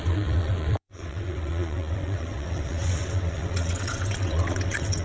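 Water poured in a thin stream into a ceramic mug over a spoonful of cornflour, a steady trickle that follows a brief drop-out of all sound about a second in.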